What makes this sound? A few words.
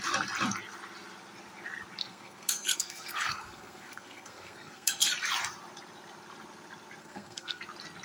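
curry bubbling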